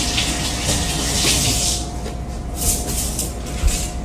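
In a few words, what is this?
water tap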